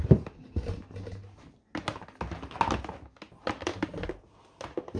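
Hands handling a plastic battery box and pulling thin sensor cable through it: an irregular run of knocks, clicks, scrapes and rustles, with a brief pause about two seconds in.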